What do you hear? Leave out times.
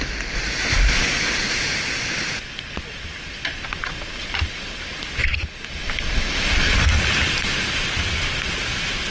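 Whitewater rushing and splashing around a kayak running rapids, heard close from a camera on the boat. The water swells into louder surges of spray several times, with scattered sharp slaps and clicks of water and paddle strokes.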